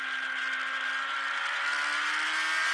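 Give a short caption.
Racing motorcycle engine heard from on board, running at high revs under load.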